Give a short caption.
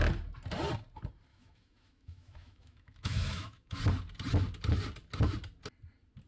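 Cordless drill-driving screws into timber boards: two long runs of the motor that grow louder as they go, and several shorter spins, with sharp knocks and clicks of the wood and screws being handled between them.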